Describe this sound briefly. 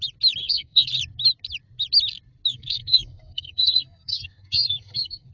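Common myna nestlings begging.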